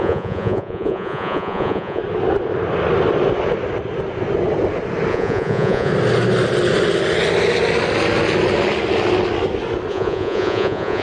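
A heavy lorry with a long trailer drives past close by, its noise swelling and fading about halfway through, over the steady drone of the Douglas DC-6B's radial piston engines on approach.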